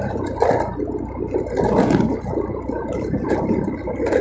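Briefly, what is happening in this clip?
Motorcycle riding along a paving-block road: the engine runs steadily under the noise of the tyres on the blocks, with a constant irregular rattle and clatter as the bike jolts over the uneven surface.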